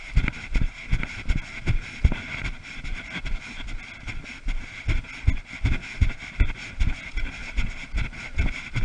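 Footsteps of a person moving quickly through long grass, thudding on a body-worn camera about two and a half times a second over a steady hiss.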